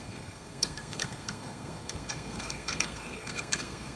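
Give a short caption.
Small plastic universal cell phone battery charger being handled.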